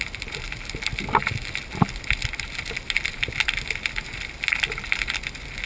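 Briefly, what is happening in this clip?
Underwater sound picked up through a camera housing.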